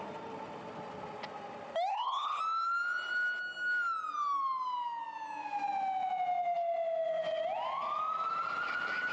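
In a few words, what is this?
siren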